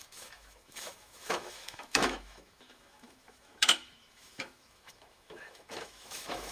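Metal clicks and clanks of a folding saw stand being opened out: its legs are swung out and locked into place, making a handful of separate knocks and ratchet-like clicks, the loudest about two and four seconds in.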